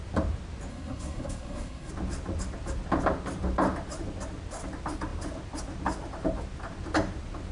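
A screwdriver working a small mounting screw into a car door's vent-window frame: faint, scattered clicks and scrapes of the tool and screw, with one sharper click about three and a half seconds in.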